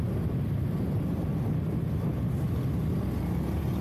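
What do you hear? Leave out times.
Single-cylinder engine of a Ducati Hypermotard 698 Mono running under way at track speed.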